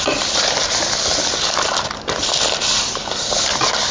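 Buttery wrapper paper being rubbed around the inside of a parchment-lined metal cake pan: a steady rustling scrape, with a couple of light knocks against the pan.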